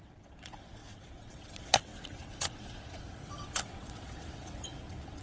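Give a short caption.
A distant motorboat engine: a low, steady drone that grows slowly louder as the boat approaches.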